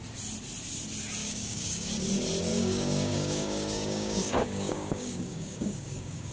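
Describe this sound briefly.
Sandpaper rubbed back and forth by hand over a stained wooden table top.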